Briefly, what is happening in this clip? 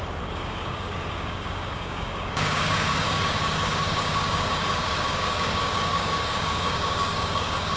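Vehicle engine idling steadily with a constant high whine over a low hum.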